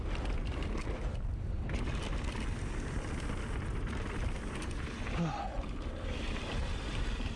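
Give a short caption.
Mountain bike descending a fast dirt trail: steady loud wind rumble on the microphone mixed with tyre roar and the rattle of the bike over rough ground.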